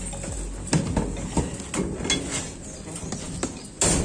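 A few sharp knocks and clinks from work on a steel rebar mat, the loudest about a second in and another near the end.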